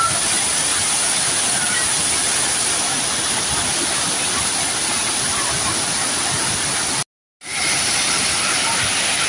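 Water falling steadily from a circular curtain fountain and spilling over small weirs into its pool, heard as an even rushing splash. The sound cuts out completely for a moment about two-thirds of the way through.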